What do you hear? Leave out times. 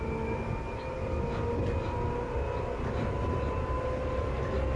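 Seibu 2000 series electric train running: a whine from the traction motors and gears rising slowly in pitch as the train gathers speed, over a steady rumble of wheels on rail.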